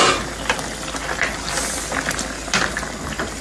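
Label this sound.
cookware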